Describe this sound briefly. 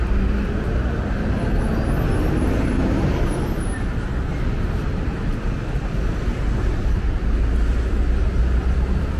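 Urban street traffic.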